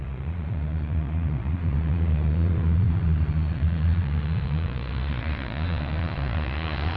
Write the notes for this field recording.
Tegel Airport, Berlin - wake vortex after airplane flyover. Recorded at the Western end of Tegel Airport - where the airplanes fly over landing. The interesting part starts at 00'50: after the flyover you can hear the sound of the wake vortex - or wing tip vortex - which is a trail of turbulent air following the airplane. The wake vortex creates a very subtle swish and rustle that pervades the whole area. It is not always so articulate and continuous as it was this time. [I used the Hi-MD-recorder Sony MZ-NH900 with external microphone Beyerdynamic MCE 82 with windshield and fur]